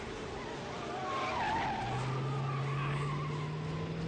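Car tyres squealing in a skid, a wavering screech over a steady rush of engine and road noise. A low steady hum comes in about halfway through.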